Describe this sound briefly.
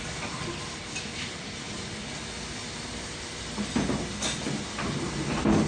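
Dishes and cutlery clinking and knocking against each other and the steel sink while being washed by hand, over a steady hiss of running tap water. The knocks come scattered.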